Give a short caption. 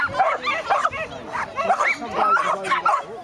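A dog yapping and barking over and over, high short yips, with people's voices mixed in.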